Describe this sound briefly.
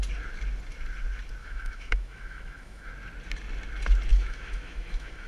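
Downhill mountain bike rattling down a rocky, rooty dirt trail: tyres on dirt and rock, with frequent sharp knocks and clatter from the frame and chain, and wind rumbling on the helmet-mounted microphone.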